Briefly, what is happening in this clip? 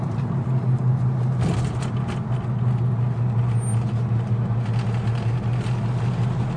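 Steady engine hum and road noise heard from inside a moving vehicle.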